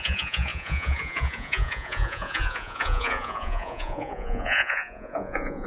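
An engine running with a rapid, uneven low thumping and a slowly falling whine, with a sharp click about four and a half seconds in.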